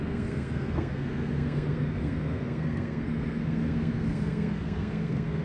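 Steady low drone of distant motor vehicle noise, with a couple of humming tones that drift slightly in pitch.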